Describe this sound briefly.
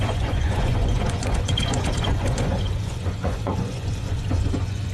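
Miele front-loading washing machine filling and washing.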